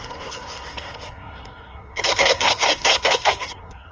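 Micro servos (4.3-gram units) in an RC plane's wing and tail whirring in a quick run of short strokes, about five or six a second, starting about halfway in, as the control surfaces are swung back and forth through their large throws.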